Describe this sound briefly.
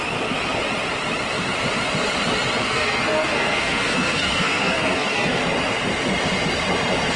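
A Thameslink Class 700 (Siemens Desiro City) electric multiple unit pulling past at low speed.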